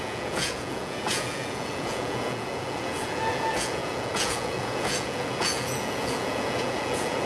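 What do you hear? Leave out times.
A JR Freight EH200 electric locomotive pulling a train of oil tank wagons out of a station. It makes a continuous rolling rumble.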